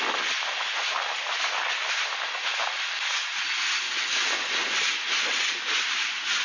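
Freight cars (covered hoppers and tank cars) rolling past, their steel wheels making a steady rushing noise on the rails. From about halfway through, sharp clicks come roughly twice a second as the wheels pass over rail joints.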